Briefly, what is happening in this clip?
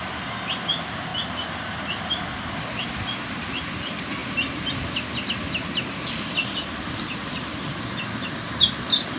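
Baby chicks cheeping.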